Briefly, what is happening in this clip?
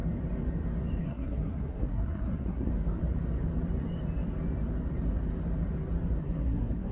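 A steady low mechanical hum, like a motor or fan running.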